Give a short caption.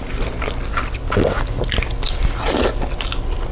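Close-up chewing and biting of a person eating chicken adobo and rice by hand: many short, irregular wet mouth clicks and crunches.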